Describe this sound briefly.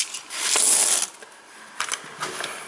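Small metal coins clicking and clinking against each other as a handful of 20p pieces is picked through and sorted by hand, in quick light clicks.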